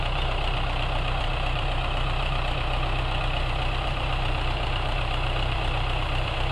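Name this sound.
tractor engine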